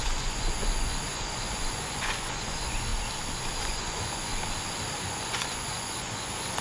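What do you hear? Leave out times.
Insects buzzing steadily in several high, even tones, some cutting in and out. Scattered short taps and thumps sit over it.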